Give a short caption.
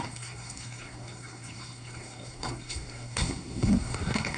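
Handling noise on the recording phone.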